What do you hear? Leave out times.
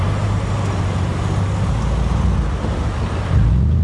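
City street traffic: motor vehicle engines running close by.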